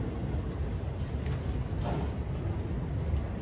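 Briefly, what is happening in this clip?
Continuous welded rail train's loaded flatcars rolling past: a steady low rumble of steel wheels on the track, with a few light clicks.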